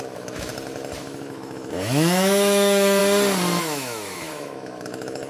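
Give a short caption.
Chainsaw revving up and dropping back to idle over and over, with several longer stretches held at full throttle while cutting through small trees.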